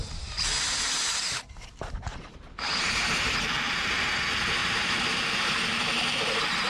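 Cordless drill spinning a worn step bit, reaming a taper into a 1/2-20 nut. There is a short run about half a second in, then a longer steady run from about two and a half seconds in until near the end.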